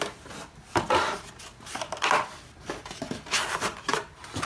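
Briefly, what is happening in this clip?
Paperboard panels of a folding tiered display stand being folded, slid and pressed into place by hand: irregular rustling and scraping of card with sharp clicks.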